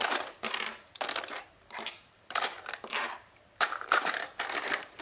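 Plastic makeup tubes and sticks clattering and rattling against each other and a plastic storage drawer as they are put back in and shifted around, in a string of irregular bursts.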